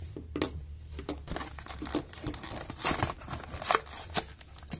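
A Hot Wheels blister pack torn open by hand: the plastic blister crackles and the cardboard card rips as it is peeled away, in an irregular run of crackles with a few sharper rips.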